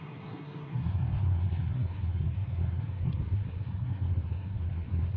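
Subwoofer in a custom box playing a loud, low bass test signal for a frequency-response measurement, starting suddenly about a second in.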